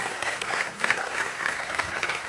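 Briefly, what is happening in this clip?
A large crowd applauding: many hands clapping in a steady, dense patter.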